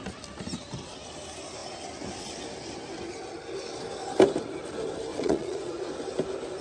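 A 1/10-scale RC rock crawler's electric motor and gears whine steadily as it crawls over the trail. A sharp knock about four seconds in is the loudest sound, with lighter knocks a second or two later.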